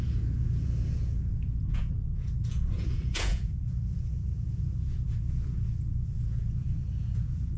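Steady low room hum with a few scattered knocks, the loudest about three and a half seconds in, like a door or cupboard shutting.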